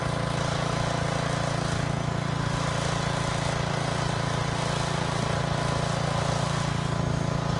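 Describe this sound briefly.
Small engine of a vintage John Deere garden tractor running steadily at an even speed while it pushes snow with its front blade.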